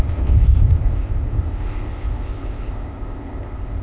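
Low, steady rumble of tyre and road noise heard inside the cabin of a Tesla Model Y electric car as it drives, a little louder in the first second.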